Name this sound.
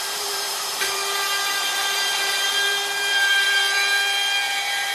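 router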